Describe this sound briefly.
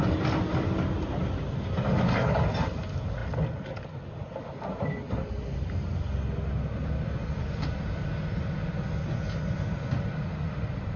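Volvo EC390 crawler excavator's diesel engine running under load as it digs and swings, with hydraulic noise.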